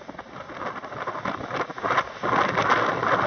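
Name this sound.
wind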